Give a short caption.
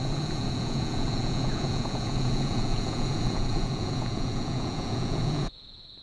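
Portable gas stove burning under a stainless steel pot.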